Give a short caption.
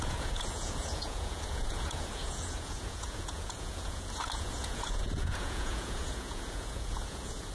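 Blue tits and a great tit at a plastic feeding bowl: soft thumps and wing flutters as birds land on and leave the rim.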